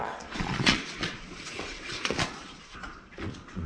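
Scattered light clicks and knocks from hands working a home battery's parts, a plastic wiring connector and the metal casing, with a sharp click right at the start.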